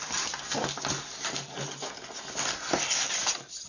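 Cardboard and paper packaging rustling and scraping as a headphone box is slid out of its sleeve and opened, with many small scrapes and taps.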